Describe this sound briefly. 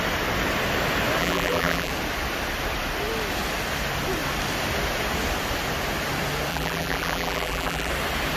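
Small waves breaking and washing up a sandy shore: a steady, even rush of surf.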